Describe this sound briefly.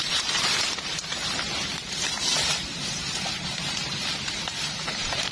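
Rustling of grass and leaves, an uneven hiss that swells and fades, with scattered light crackles and clicks.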